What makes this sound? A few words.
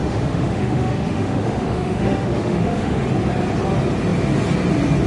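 ice cream machine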